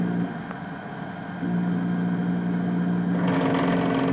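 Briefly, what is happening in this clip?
Emco F1 CNC milling machine running a cut.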